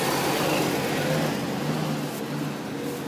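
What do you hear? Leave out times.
A road vehicle driving past.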